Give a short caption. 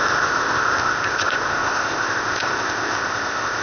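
Steady hiss with a few short, sharp clicks.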